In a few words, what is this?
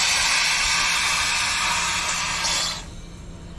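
hiss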